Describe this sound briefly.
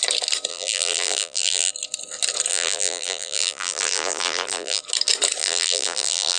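Plastic welds in a Tesla Model 3 LED tail light housing being pried apart with a tool: a rapid, irregular run of sharp clicks, cracks and scraping of hard plastic.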